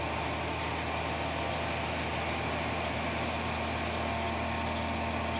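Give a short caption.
Diesel tipper truck running steadily while its dump bed is raised.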